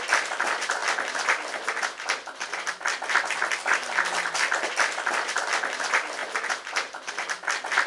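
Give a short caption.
Steady applause: many hands clapping in an even, dense patter throughout.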